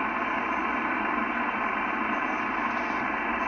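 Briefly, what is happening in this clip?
Steady radio static from a Yaesu FT-1000MP transceiver on receive at 27.490 MHz in the 11-metre band: an even hiss, cut off thinly like a telephone line, by the receiver's voice filter.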